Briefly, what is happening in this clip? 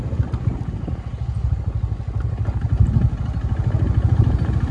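Honda CB350RS air-cooled single-cylinder engine running under way at low speed, with an even rapid beat of exhaust pulses.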